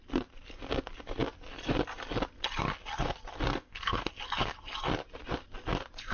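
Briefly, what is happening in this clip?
Clear ice being bitten and chewed, close to the microphone: a dense, continuous run of crisp crunches and cracks as pieces break between the teeth.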